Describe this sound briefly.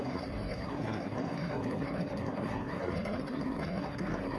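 Hyundai 480 excavator's diesel engine running under load while its trencher attachment grinds through rocky ground, a loud, steady mechanical grinding.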